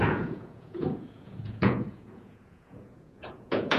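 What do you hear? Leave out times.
Table football game in play: the ball clacking off the plastic figures, with the rods knocking and rattling in the table.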